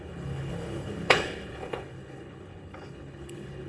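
Glazed porcelain dishware knocking together: one sharp clink about a second in with a brief ring, then a few faint taps as the pieces are handled.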